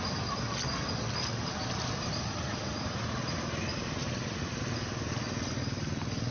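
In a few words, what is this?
ambient noise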